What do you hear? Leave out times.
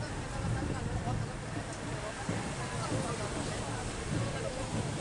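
Busy street sound: people talking near the microphone over the steady rumble of car traffic passing on a wide road below.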